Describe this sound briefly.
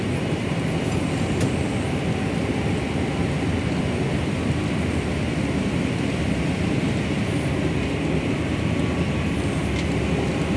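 Corn combine harvester running steadily while harvesting, its header taking in rows of dry corn stalks: a constant, even machine noise.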